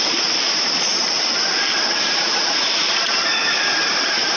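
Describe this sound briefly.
Steady high insect drone in tropical forest.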